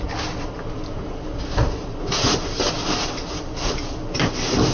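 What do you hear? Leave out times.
Cardboard boxes being handled and opened, with scattered knocks and taps and some rustling of packaging.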